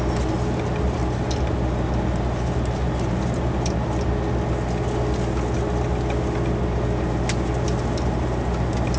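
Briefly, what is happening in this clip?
Articulated lorry driving at steady speed, heard from inside the cab: a constant low engine drone with road and tyre noise and a few faint cab clicks.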